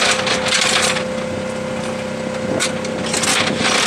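Light clicking and rustling from a belt of linked machine-gun cartridges being handled as a helicopter door gun is loaded. The sounds come in short clusters, over a faint steady hum.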